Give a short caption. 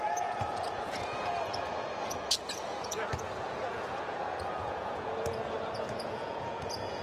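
Basketball game in an arena: the ball bouncing on the hardwood court, sharp squeaks and knocks from players' shoes, and scattered crowd voices.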